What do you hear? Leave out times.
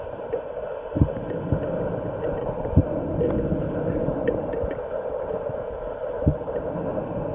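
Muffled underwater sound picked up through a camera housing: a steady low hum with irregular dull thumps and knocks.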